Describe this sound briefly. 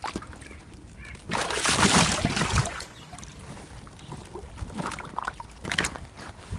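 Thin ice over shallow water being broken: irregular sharp cracks and crunches.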